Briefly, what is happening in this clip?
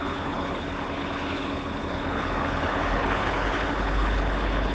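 EMD-engined G-class diesel locomotive G521 running in the distance.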